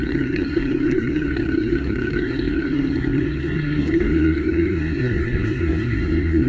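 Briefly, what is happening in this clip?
Motorcycle engine running steadily at a low cruising speed, heard from the rider's seat.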